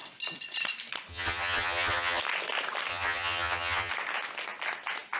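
A small group applauding, many hands clapping in a room. A low rumble comes in near the end.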